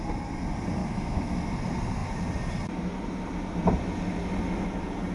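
LMS Ivatt Class 2MT 2-6-0 steam locomotive standing at a platform, giving a steady hiss and low rumble. A short sharp squeak rises out of it about three and a half seconds in.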